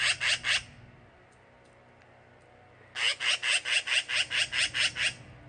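Black-billed magpie chattering: a fast run of harsh calls, about five or six a second. The run breaks off about half a second in, and a second run starts about two and a half seconds in and lasts about two seconds.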